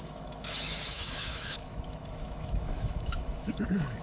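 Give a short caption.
Fishing reel drag buzzing as a hooked kob pulls line.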